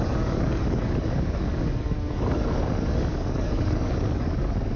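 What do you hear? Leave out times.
A 23 hp go-kart engine running hard on the track, its pitch climbing under throttle and dropping off several times, over a heavy low rumble.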